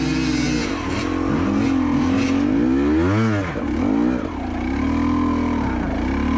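Enduro dirt-bike engines revving up and down repeatedly under throttle on a climb, with a quick rise and fall a little past three seconds in.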